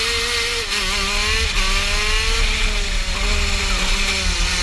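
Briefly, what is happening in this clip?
TM KZ10B 125cc single-cylinder two-stroke shifter kart engine at racing speed, heard from the driver's seat. Its revs rise and fall over and over through the corners.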